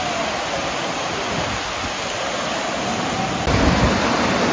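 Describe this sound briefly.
Rushing floodwater of a muddy river swollen by typhoon rain, a steady loud rush of water.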